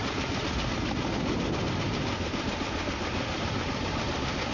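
Kaman K-MAX helicopter in flight: its intermeshing twin rotors and turbine engine make a steady, rapid rotor chop over a dense rushing noise.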